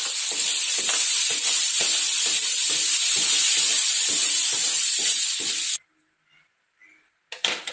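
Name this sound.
frying food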